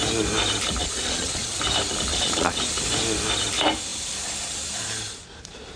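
Water running from a washbasin tap, stopping about five seconds in, with a few faint squeaky clicks over it.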